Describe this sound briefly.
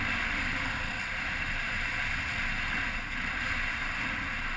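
Motorcycle riding at a steady speed, the engine running under a heavy rush of wind on the microphone.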